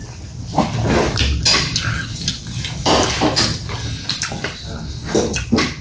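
Scattered short clicks and crinkles of a plastic water bottle being picked up and handled.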